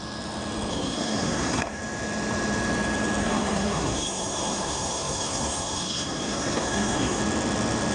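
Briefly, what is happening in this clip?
Table saw with a dado blade set starting up and cutting rabbets across the ends of drawer fronts and backs.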